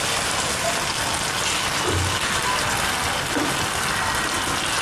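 Thick rice-and-chicken batter sizzling steadily in hot oil in a nonstick frying pan as a steel ladle spreads it out, with one light click about three and a half seconds in.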